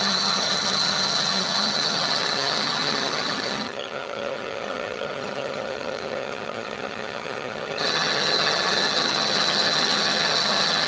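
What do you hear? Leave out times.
Bridgeport milling machine with an end mill cutting a flat on a metal cylinder-cover casting, a steady whirring grind with a held tone.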